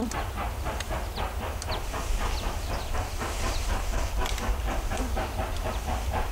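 South African Railways class 25NC steam locomotive working hard in the distance: rapid, even exhaust chuffs, about five a second.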